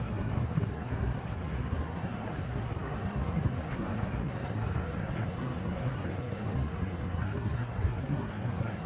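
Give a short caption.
Wind buffeting the microphone of a 360 camera riding along on a moving electric unicycle: a steady low rumble, with a thin steady high whine above it.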